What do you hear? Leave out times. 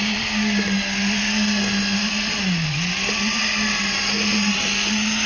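Electric concrete poker vibrator running with a steady high hum while it consolidates freshly poured concrete.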